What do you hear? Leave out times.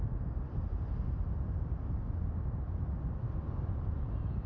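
Wind buffeting a camera microphone mounted on the roof of a moving car, a heavy uneven low rumble, over steady road and tyre noise as the car drives.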